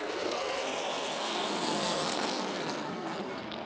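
Jet engine noise from an F-15 Eagle fighter flying past: a steady rushing sound that fades slightly near the end.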